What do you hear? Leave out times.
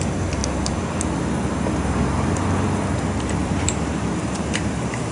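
A handful of light metallic clicks and taps as the output retainer of a Twin Disc MG509 marine gearbox is handled and set onto the gearbox housing, over a steady shop hum.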